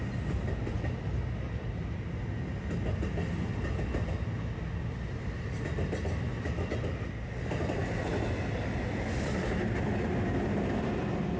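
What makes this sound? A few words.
train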